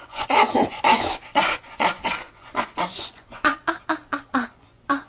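Boxer dog 'talking': a string of short vocal calls, quickening near the end into a rapid run of short sounds, in reply to being offered more chicken.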